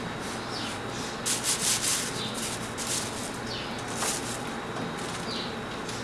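Crepe paper rustling and wooden skewers rubbing against it and each other as they are laid down and pressed flat by hand, in several short bursts, the loudest about a second and a half to two seconds in.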